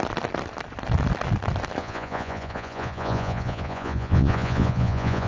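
Rain falling steadily, heard as a dense stream of fine drop ticks. A low rumble, like wind on the microphone, builds up from about two-thirds of the way through.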